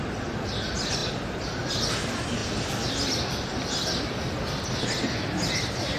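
Steady hubbub of a large crowd, with small birds chirping high above it over and over, a chirp every half second to a second.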